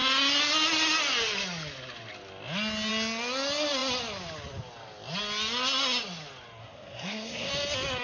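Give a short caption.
Tuned two-stroke petrol engine of a 1/5-scale RC car at racing speed. Its pitch climbs on each acceleration and drops sharply as the throttle is lifted for the corners, over and over.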